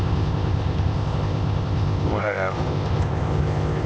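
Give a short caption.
Steady low drone of fire engines running at the scene.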